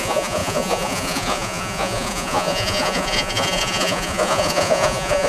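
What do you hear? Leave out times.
15-inch gauge steam locomotive pulling its train away, steam hissing loudly from the cylinder drain cocks under quickening exhaust beats.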